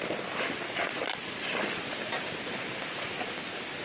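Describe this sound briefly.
Wood fire crackling and popping under a wok of stir-fry and a mess tin of noodles boiling, over a steady hiss.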